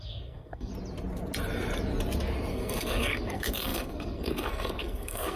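A man chewing stale Pringles potato crisps close to the microphone, with irregular crunches starting about a second in.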